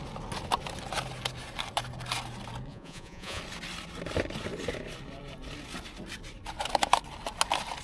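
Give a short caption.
Tissue paper rubbing and scraping along a Honda motorcycle's slack drive chain, with scattered clicks from the chain links.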